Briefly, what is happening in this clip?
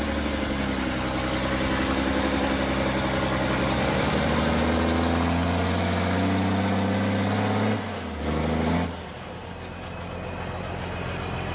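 Heavy diesel engine of a loaded log truck working hard under load while the truck tries to pull itself out of deep mud.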